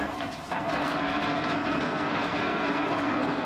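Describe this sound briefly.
1897 Whitcomb eight-foot metal planer running under belt drive, its gears, belts and reciprocating table making a steady clattering mechanical sound.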